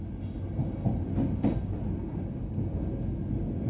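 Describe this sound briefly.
A passenger train running along the track: a low rumble with irregular sharp clicks of the wheels over the rails.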